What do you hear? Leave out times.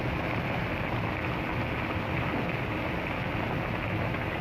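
Squid soup in broth simmering in a wide metal wok: a faint, steady bubbling with small scattered pops.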